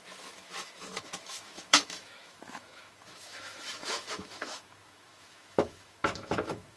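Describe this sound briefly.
A plastic wall hatch with a small metal catch being handled and tried.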